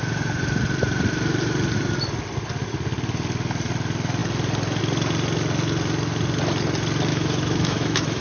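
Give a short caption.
Motorcycle engine running steadily at cruising speed, heard from on the bike with wind and road noise.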